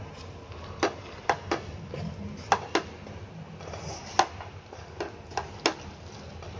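A stirring spoon knocking against the kadhai in about nine sharp, irregular clicks as rice flour is stirred into a boiling water mixture.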